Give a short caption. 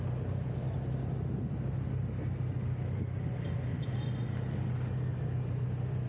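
City street traffic heard from a moving vehicle: a steady low engine drone over a constant wash of road noise.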